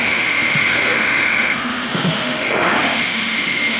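Steady hiss with a thin high whine from a powered CNC stepper-driver controller box. The whine drops out a little before two seconds in and comes back fainter about a second later, with a short rustle of the wiring being handled.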